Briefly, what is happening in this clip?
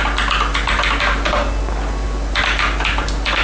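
Typing on a computer keyboard.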